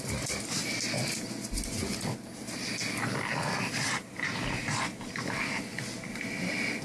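Dogs growling playfully while tugging on a rope toy, a French bulldog puppy against a big Dogue de Bordeaux, with scattered clicks and scuffles.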